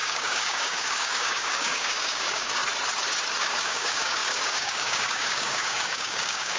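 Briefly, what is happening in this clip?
Steady wet splashing and rushing water noise from a mass of farmed eels writhing and swarming over a block of feed paste.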